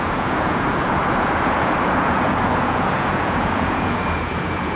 Wenhua Rd., West Dist., Chiayi City - Traffic sound
Next to the railway track, Traffic sound, bird sound, The train runs through
Zoom H2n MS+XY + Spatial audio